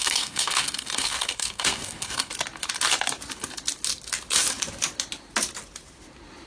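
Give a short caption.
Foil Pokémon booster pack wrapper being torn open and crinkled by hand.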